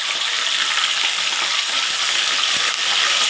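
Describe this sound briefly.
Pieces of fish frying in hot oil.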